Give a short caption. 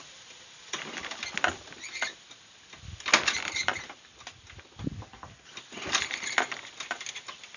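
Irregular small clicks and rattles of a scooter's wiring harness and plastic connectors being handled and pulled about, with no engine running.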